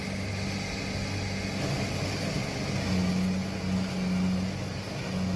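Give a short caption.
A motor vehicle's engine running at a steady speed: a low, even hum that wavers a little in strength, over a constant rushing noise.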